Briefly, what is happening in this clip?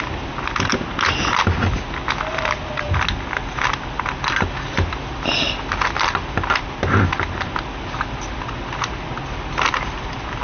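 Ghost Cube, a plastic 3x3 shape-mod twisty puzzle, being turned by hand. Its layers make irregular clicks and clacks in quick runs, with short pauses between the runs.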